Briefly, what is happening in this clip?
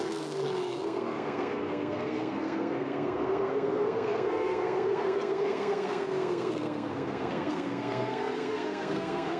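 Late model stock cars' V8 engines racing around the oval, several cars at once, their engine notes rising and falling over and over as they lap.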